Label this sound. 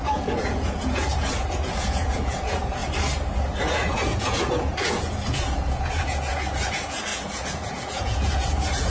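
sandpaper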